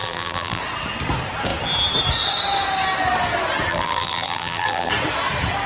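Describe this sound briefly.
Indoor volleyball hall: a background of players' and spectators' voices, balls thudding, and many short high squeaks of athletic shoes on the hardwood court.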